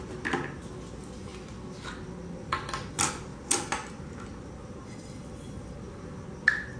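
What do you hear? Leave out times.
Scattered small clicks, taps and clinks of paint jars and a brush being handled while paint is picked up for mixing.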